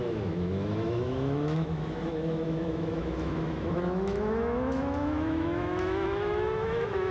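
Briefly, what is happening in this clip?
Racing motorcycle engines revving.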